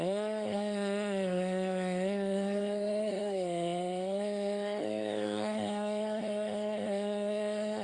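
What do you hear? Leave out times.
Ported ('Walkerized') Husqvarna 390 XP two-stroke chainsaw cutting through an arbutus log at full throttle. Its revs drop sharply and climb back several times as the throttle is let off and reapplied.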